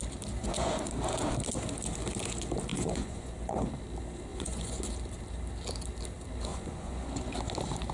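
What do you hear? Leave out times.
Kittens' claws scratching and catching on a reed screen as they paw at it.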